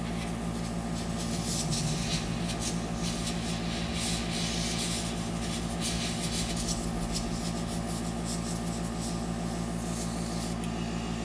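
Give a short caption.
Small airbrush compressor humming steadily.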